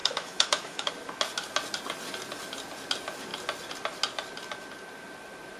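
Wooden craft stick stirring two-component epoxy resin in a clear plastic cup, clicking and scraping against the cup's wall in a quick, irregular run of light ticks, several a second, that stops about four and a half seconds in.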